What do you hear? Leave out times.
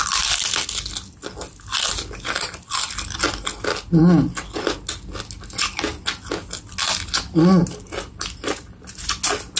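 Crunching and chewing of crispy pata skin (deep-fried pork leg crackling): many sharp crunches.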